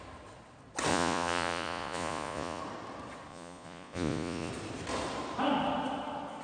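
Badminton rally: rackets striking a shuttlecock, four sharp hits one to three seconds apart, each ringing on in the echo of a large hall.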